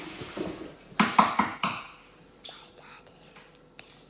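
A young girl's voice close to the microphone: a few short, loud vocal sounds about a second in, then faint whispery sounds.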